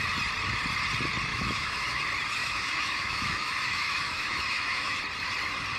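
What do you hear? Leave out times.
A flock of elegant terns calling.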